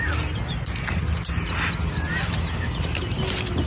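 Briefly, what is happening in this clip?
Small birds chirping and twittering in quick, high, repeated calls over a steady low background rumble, with a few sharp clicks.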